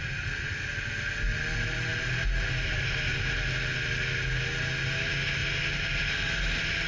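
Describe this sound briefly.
Polaris SKS 700 snowmobile's two-stroke twin engine running steadily at low speed.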